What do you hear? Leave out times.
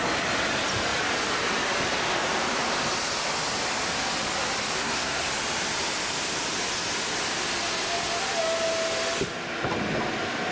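Steam hissing steadily and loudly from LNER A4 steam locomotive 60009.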